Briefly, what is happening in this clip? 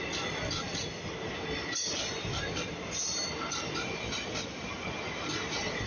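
Indian Railways sleeper coaches rolling past, their wheels clattering and clicking over the rail joints.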